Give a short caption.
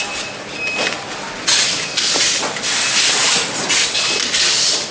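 Factory assembly-line noise.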